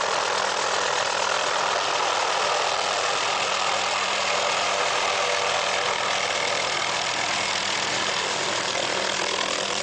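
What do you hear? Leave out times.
Hughes 500 helicopter's turbine engine and rotors running as it flies in with a spray rig slung beneath and comes to a low hover. A steady, loud hum with a whining whir that holds for the whole stretch.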